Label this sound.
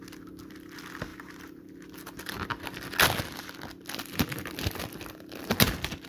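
plastic wrap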